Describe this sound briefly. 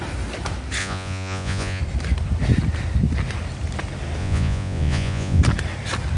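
Footsteps of a person walking at a steady pace on a dirt and grass path, over a low steady rumble.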